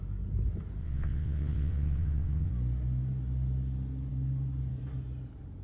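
Gree GWH12MA inverter air conditioner's outdoor unit running with a loud, steady low hum of several tones, which drops away near the end.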